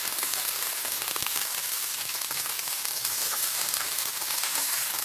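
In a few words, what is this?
frying food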